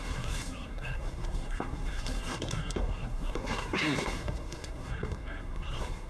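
Mobile phone keypad beeping as a phone number is dialled: about a dozen short two-tone beeps, in two runs with a short pause between. A brief rustle about four seconds in is the loudest sound.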